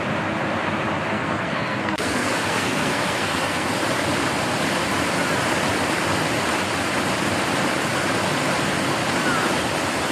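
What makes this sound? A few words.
ambient noise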